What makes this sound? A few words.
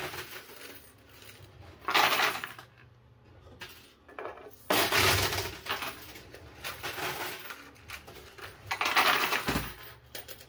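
coin pusher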